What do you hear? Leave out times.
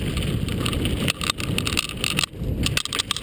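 Mountain bike riding down a dirt singletrack, heard from a camera on the rider: steady rumble of tyres and wind with frequent clatter and knocks from the bike over the rough trail.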